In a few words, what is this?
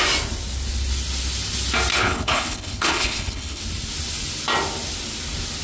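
griddle spatula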